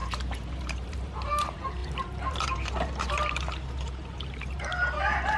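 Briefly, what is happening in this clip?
Water splashing and sloshing as hands wash vegetables in a steel bowl.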